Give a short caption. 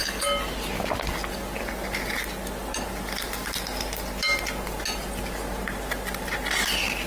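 A small spoon scrapes and taps inside a halved raw sea urchin shell as the roe is scooped out, in scattered short clicks and scrapes. Occasional chewing and mouth sounds come in between.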